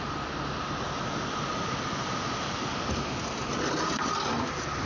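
Open-backed jeep driving on a rough mountain track, heard from its load bed: steady engine and road noise with a constant whine. The noise swells briefly about four seconds in, and a low thump comes near the end.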